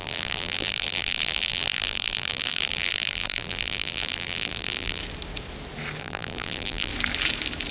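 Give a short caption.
Quokka foraging, crunching and crackling at dry grass and gravel as it nibbles.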